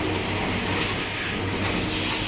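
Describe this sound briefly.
Automatic cap strap sewing machines running: a steady machine hum, a few sharp clicks and repeated bursts of compressed-air hiss.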